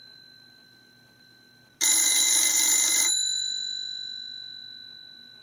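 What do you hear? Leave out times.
Mechanikai Művek CB24 rotary-dial telephone's two mechanical bells ringing.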